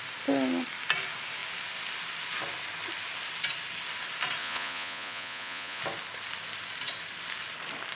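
Fried rice sizzling in a stainless steel skillet while a slotted metal spatula stirs and turns it, with scattered clicks of the spatula against the pan.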